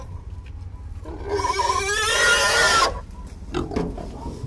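A pig squealing loudly for about two seconds as it is held and pushed by hand: a restrained pig's distress squeal. A few short knocks follow.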